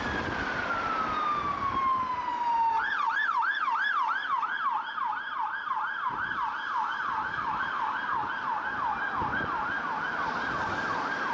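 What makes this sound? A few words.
siren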